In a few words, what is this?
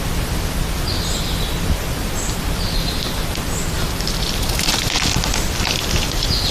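animal call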